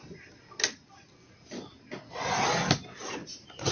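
Sliding-blade paper trimmer cutting a sheet of cardstock: a short swish of about half a second as the blade runs along the rail through the card, with a few sharp clicks of the cutting head and the paper being handled around it.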